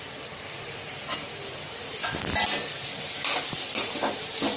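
Diced boiled potatoes frying with onion and spice paste in a kadhai, with a steady faint sizzle. A metal slotted spoon scrapes and clicks against the pan a few times in the second half as the potatoes are stirred.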